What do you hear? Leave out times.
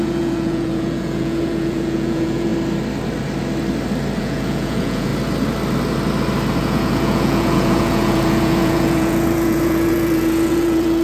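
Billy Goat P2000 stand-on leaf blower running at full power.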